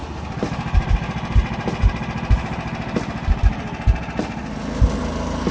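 Portable bandsaw mill's 15 hp Lifan petrol engine running steadily under way, with short low thumps at uneven intervals of about half a second.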